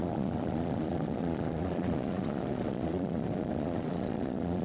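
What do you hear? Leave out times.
Kittens purring very loudly close to the microphone, a steady low rumble that never lets up.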